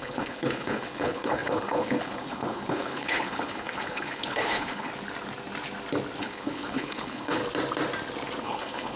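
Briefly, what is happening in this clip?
Beef karahi stir-frying in a karahi wok at the bhunai stage: a steady sizzle, with a spatula scraping and knocking against the pan again and again.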